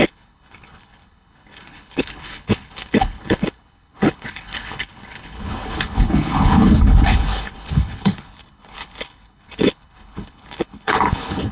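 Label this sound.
hammer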